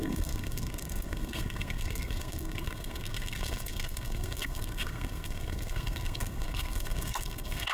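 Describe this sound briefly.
Close-miked eating sounds: wet chewing and mouth smacking with many small clicks and crackles, as food is picked up and eaten with the fingers.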